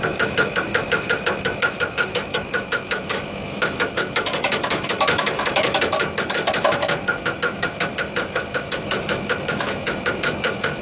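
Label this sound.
pliers tapping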